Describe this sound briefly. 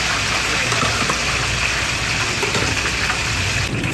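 Stinky tofu deep-frying in a wok of hot oil.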